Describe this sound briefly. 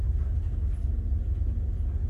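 Steady low rumble of the Haramain electric high-speed train running.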